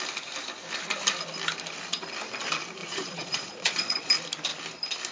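Irregular sharp metallic clicks and rattles over a faint steady low hum, as the engine and its hoist hardware are worked into position over the mounts.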